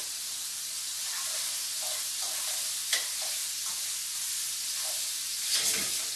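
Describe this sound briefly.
Steady sizzle of food frying in hot oil in two pans: salmon fillets searing, and frozen riced cauliflower cooking down with mushrooms and onions.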